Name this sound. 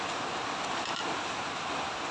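spatula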